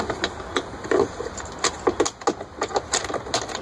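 Irregular metallic clicks and rattles from a hand tool working the 10 mm bolts that hold an inverter generator's top carrying handle.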